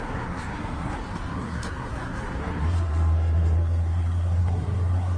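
City street traffic, then a vehicle engine running close by as a steady low hum that comes in loudly about three seconds in.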